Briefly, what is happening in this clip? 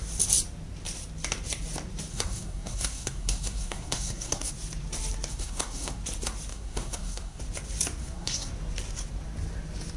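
A deck of angel oracle cards being shuffled and handled: a run of quick soft flicks and clicks from the cards, over a low steady hum.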